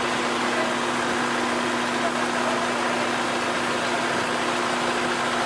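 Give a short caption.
Metal World combine harvester running steadily at close range: a constant engine hum holding one pitch over the even noise of its machinery.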